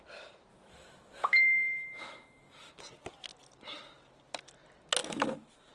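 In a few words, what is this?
phone notification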